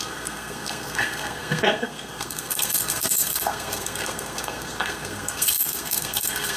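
A dog's metal collar tags jingling in short scattered bursts as it noses and nudges a peeled hard-boiled egg across the floor, with one sharper knock about one and a half seconds in.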